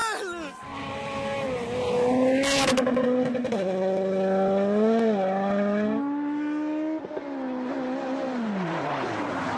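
Rally car engines at full throttle, the pitch climbing and dropping back at each gear change, with a short sharp crack just under three seconds in. Near the end the engine note falls away as the car slows.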